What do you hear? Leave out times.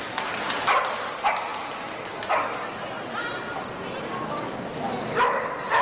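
Bearded collie barking again and again while running an agility course.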